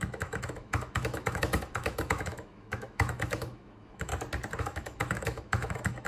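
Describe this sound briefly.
Fast, continuous typing on a vintage mechanical Apple keyboard: a rapid, uneven stream of key strikes.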